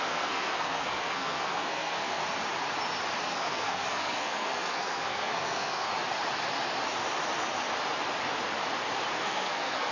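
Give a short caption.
Waterfall rushing: a steady, even hiss of falling water that holds at one level throughout.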